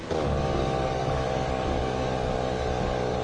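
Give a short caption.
Motorcycle engine running under way.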